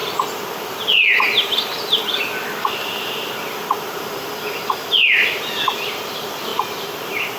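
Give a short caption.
Birds calling outdoors: several quick downward-sliding calls and scattered chirps over a steady low buzz.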